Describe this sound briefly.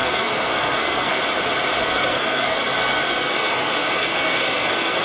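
Handheld embossing heat gun running steadily, its fan blowing with a constant whine over a rush of air as it melts embossing powder on stamped cardstock.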